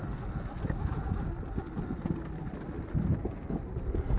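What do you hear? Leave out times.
Sur-Ron electric dirt bike riding along a trail, its motor giving a faint steady whine over tyre and drivetrain noise.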